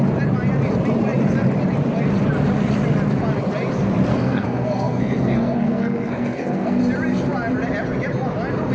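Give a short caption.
NASCAR Sprint Cup stock cars' V8 engines running steadily at low speed as the field rolls along pit road, with crowd voices throughout.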